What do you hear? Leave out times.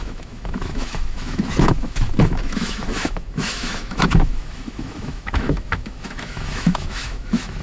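Things being handled at close range in a small space: irregular knocks and clicks, with rustling and scraping.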